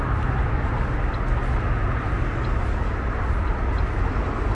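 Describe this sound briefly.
Steady, continuous rumble of distant road traffic, heaviest in the low end, with no distinct events.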